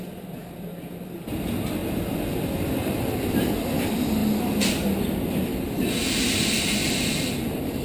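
Berlin S-Bahn electric train at a station platform, a steady low rumble that gets suddenly louder about a second in. A hiss lasting about two seconds comes near the end.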